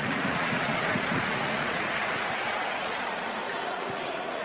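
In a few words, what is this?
crowd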